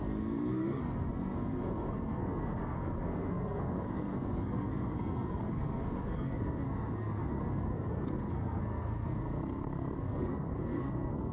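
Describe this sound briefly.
Enduro dirt bike engine running hard, its pitch rising and falling with the throttle as it accelerates and backs off.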